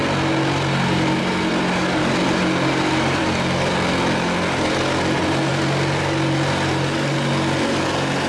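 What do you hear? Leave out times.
Farmall tractor's engine running steadily under heavy load as it drags a weight-transfer sled in a tractor pull.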